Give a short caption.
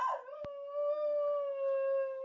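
Miniature schnauzer howling.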